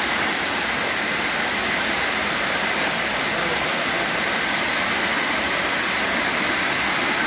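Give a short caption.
Mountain stream cascading over rocks, a steady rush of water.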